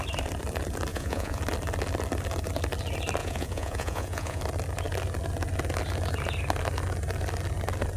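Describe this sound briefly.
CC 204 diesel-electric locomotive engine running as the train creeps closer.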